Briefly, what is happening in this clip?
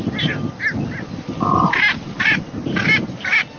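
Waterbirds calling in a wetland.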